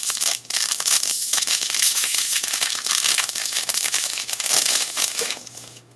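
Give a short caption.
A Pokémon Shining Fates booster pack's foil wrapper being torn open and crinkled by hand.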